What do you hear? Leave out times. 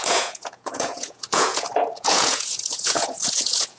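Trading-card blaster box being torn open and foil card packs crinkling as they are handled: irregular bursts of tearing and crinkling.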